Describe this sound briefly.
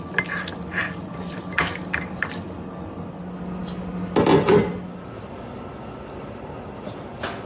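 Kitchen handling sounds: light clicks and taps.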